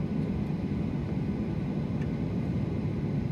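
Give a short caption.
Cabin noise of a jet airliner taxiing: a steady low rumble from the engines at taxi power and the wheels rolling on the taxiway.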